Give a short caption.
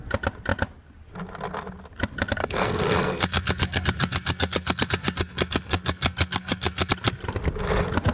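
Paintball markers firing in rapid strings of shots.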